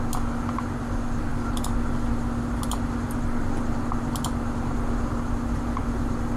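Computer mouse clicking a handful of times, about a second apart, some as quick double clicks, over a low steady hum.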